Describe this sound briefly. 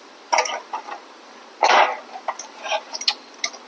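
Metal tongs clicking and scraping against a wire grill rack and the snail shells on it: a scattering of light, irregular clicks.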